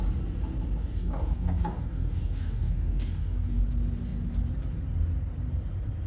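Steady low background rumble, with a few light clicks and taps scattered through it.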